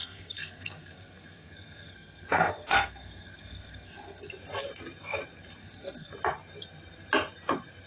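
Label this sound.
pouring water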